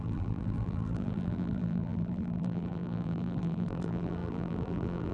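Steady jet airliner cabin noise in flight: a low rumble of engines and airflow with a steady hum.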